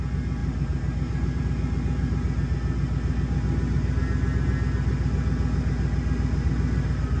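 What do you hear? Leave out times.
Supercharged 5.4-litre V8 from a Ford Lightning idling steadily at about 900 rpm, freshly started on new Holley Terminator X fuel injection. The deep, steady rumble grows slightly louder over the stretch.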